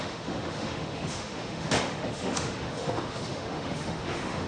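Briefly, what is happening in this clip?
Hail coming down hard, a dense steady roar of hailstones pelting the ground.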